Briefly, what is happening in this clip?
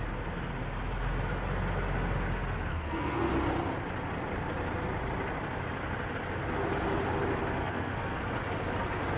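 Kenworth semi truck's diesel engine running steadily at low revs while the tractor-trailer backs into a loading dock.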